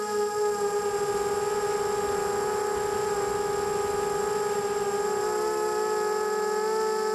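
A 250-size FPV racing quadcopter's brushless motors and propellers whining steadily in flight. Several close tones drift a little in pitch with throttle, and shift about five and a half seconds in.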